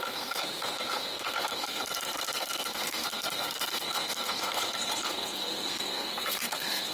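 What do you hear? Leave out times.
Irregular metallic clicking and clacking as a Kuryakyn mini floorboard is handled and folded on its spline adapter mount.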